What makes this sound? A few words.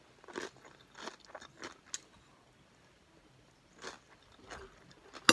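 chewing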